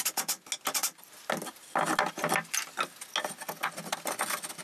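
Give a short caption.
Wooden battens and metal corner clamps knocking and clicking on a workbench as a frame is clamped up, with several short runs of a cordless drill, its motor speeding up.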